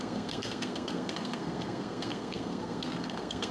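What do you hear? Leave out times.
Computer keyboard typing: irregular runs of short key clicks over a steady low hum.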